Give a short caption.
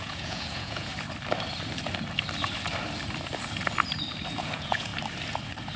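A herd of wild boar feeding.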